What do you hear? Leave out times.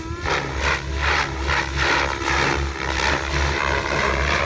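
Electric MSH Prôtos Max V2 RC helicopter flying hard 3D aerobatics: the rotor blades and motor whine keep rising and falling in pitch as it flips and passes, with a low rumble coming and going underneath.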